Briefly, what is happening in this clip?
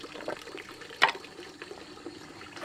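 Water splashing and trickling.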